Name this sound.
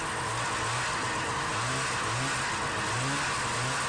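snowmobile engine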